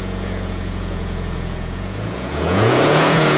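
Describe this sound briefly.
Subaru BRZ's FA20 flat-four running through its stock exhaust.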